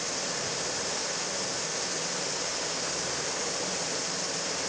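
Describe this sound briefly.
Eurocopter EC135 air-ambulance helicopter running on the ground with its rotor turning: a steady high turbine whine over a constant rushing of rotor and downwash.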